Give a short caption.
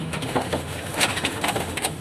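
Domestic pigeons cooing as they feed, with many sharp taps of beaks pecking grain off a corrugated roof and brief wing flutters.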